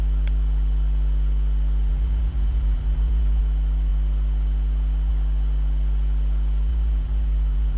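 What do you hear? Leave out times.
Steady electrical mains hum with a buzz of overtones and a hiss, running unchanged.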